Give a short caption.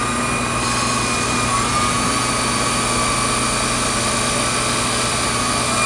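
Wood lathe running steadily with a pen mandrel and sugar maple blanks spinning, a shop towel held against the turning wood. A steady motor hum with a higher whine that wavers slightly.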